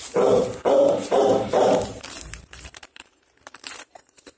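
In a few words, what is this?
dog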